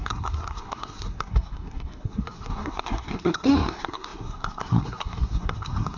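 Footsteps on a wet asphalt lane, about two steps a second, each landing a soft thud with a gritty scuff. A short sliding tone cuts in briefly about three and a half seconds in.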